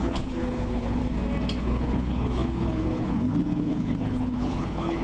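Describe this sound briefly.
Engines of exotic sports cars, a Maserati GranCabrio's 4.7-litre V8 and an Aston Martin Vanquish's V12, running at low speed as the cars drive slowly past in town traffic; the engine notes rise and fall gently.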